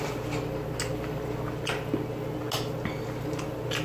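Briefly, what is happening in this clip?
Eating sounds at the mouth: sucking and chewing meat off a neck bone, with a few faint wet clicks and smacks.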